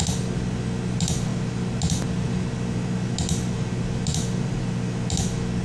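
Six faint computer mouse clicks, roughly a second apart, as settings are picked from dropdown menus and the Apply button is pressed. A low steady hum lies underneath.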